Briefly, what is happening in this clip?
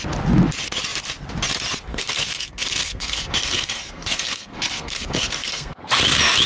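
Electric rug-tufting gun punching yarn through the backing cloth: a fast mechanical clatter with a high squeal.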